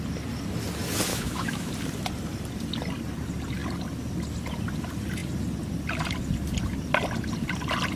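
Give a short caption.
Hands sloshing and splashing in shallow muddy water in short, scattered splashes, over a steady low rumble of wind on the microphone.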